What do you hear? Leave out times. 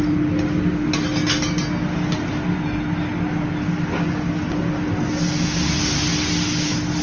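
Metal teppanyaki spatulas scraping and clicking on a hot steel griddle as food sizzles, over a steady low hum.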